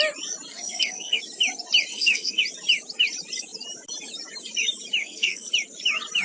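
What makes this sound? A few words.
chirping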